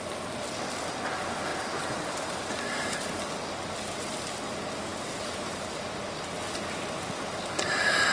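Soft blowing of breath into a smouldering dry-grass tinder bundle to bring an ember to flame, with faint crackling and ticking from the grass. About seven and a half seconds in, a louder high-pitched tone lasts about a second.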